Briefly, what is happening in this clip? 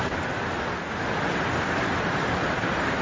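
Heavy rain pouring down in a downpour: a loud, steady hiss.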